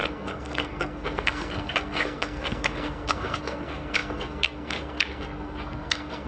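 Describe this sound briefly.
Close-miked eating: lettuce and rice with chicken curry chewed and crunched, giving irregular crisp clicks and lip smacks, over a steady low hum.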